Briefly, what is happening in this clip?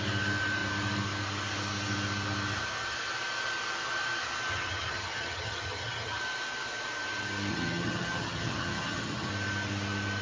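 Handheld hair dryer running steadily, a constant rushing blow with a thin high whine.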